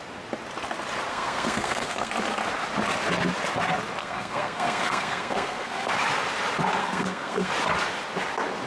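Footsteps scrambling over loose rocks and rubble: irregular crunches, scuffs and knocks of stone on stone, over a steady hiss.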